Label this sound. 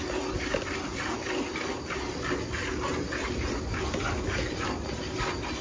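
rooster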